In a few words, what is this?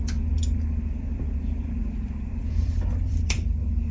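bracelets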